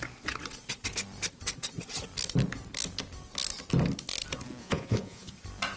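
Clicks and knocks of a Bostitch nailer's magazine being fitted back onto the tool and screwed down with a hand screwdriver, with several louder knocks in the second half.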